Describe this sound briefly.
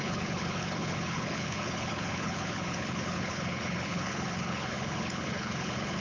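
Tsuzumi TIG5000iSDF inverter generator running steadily on LPG.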